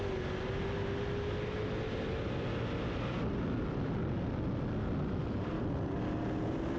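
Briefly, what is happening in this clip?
A 305 sprint car's V8 engine running on track, heard from a camera mounted on the car.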